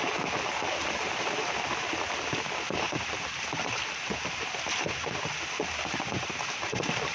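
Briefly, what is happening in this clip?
Steady rain falling on dense tropical foliage and wet ground, with scattered sharper ticks from single drops.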